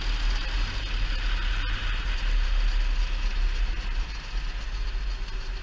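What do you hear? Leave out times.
Racing kart's engine running at speed as the kart laps the track, its pitch rising and falling with the revs, over a heavy low rumble.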